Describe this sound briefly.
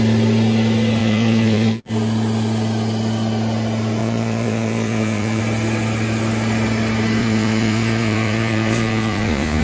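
Gas backpack leaf blower engine running steadily at high speed, a constant drone broken by three brief dropouts.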